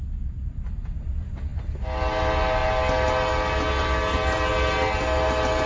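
Locomotive rumbling, then its air horn sounding about one and a half seconds in and held as one long steady blast.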